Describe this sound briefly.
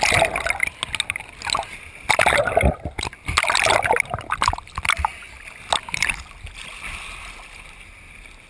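Sea water splashing and sloshing around a camera held at the water's surface by a swimmer, in irregular bursts of splashes from arm strokes.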